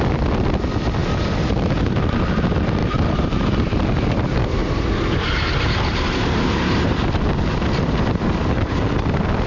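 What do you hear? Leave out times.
Go-kart engine running hard at racing speed, its note wavering up and down through the corners, under heavy wind noise on the onboard camera's microphone.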